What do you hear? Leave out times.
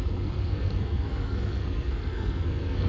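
Chinese high-speed bullet train running at speed, heard inside the carriage as a steady low rumble of the running gear and travel noise.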